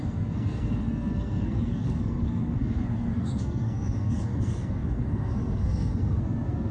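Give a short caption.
Steady low engine rumble of a vehicle.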